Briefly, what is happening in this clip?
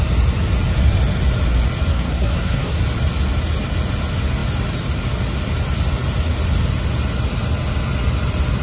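Interior of a Scania OmniExpress coach on the move: a steady low engine drone under a loud, even hiss of the air conditioning.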